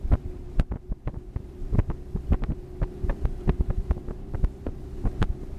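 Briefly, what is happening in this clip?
Boat motor running steadily underway, a constant hum, with wind buffeting the microphone in heavy rumbles and frequent irregular thumps.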